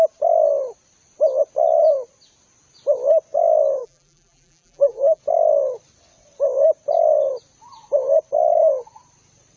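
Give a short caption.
Spotted dove (tekukur) cooing.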